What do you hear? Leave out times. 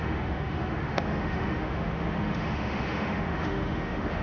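Car wash equipment running with a steady low hum.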